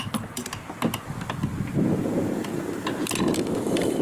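Small sharp clicks and ticks from hands working a fishing hook and terminal tackle while unhooking a small fish, in two quick clusters. Under them runs a low rumble of wind on the microphone, stronger in the second half.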